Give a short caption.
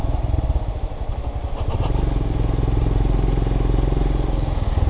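Royal Enfield Scram 411's single-cylinder engine running as the motorcycle is ridden.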